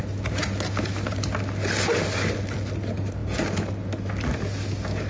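Cardboard box flaps and packing inserts being handled and pulled open: scattered taps and rustles, with a louder scraping rustle about two seconds in and a sharp tap near the middle.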